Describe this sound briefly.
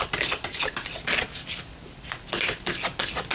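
A deck of Spirit Animal Oracle cards being shuffled by hand: a quick, irregular run of card clicks and slides as the cards are split and passed between the hands.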